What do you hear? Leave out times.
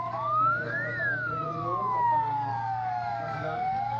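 Several fire engine sirens wailing at once, their slow rising and falling sweeps overlapping out of step, over the steady drone of the trucks' engines.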